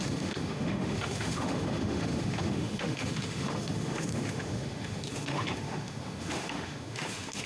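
A wet fishing net is being pulled by hand into a small boat: scattered clicks and knocks over a low, steady rumble of water and hull.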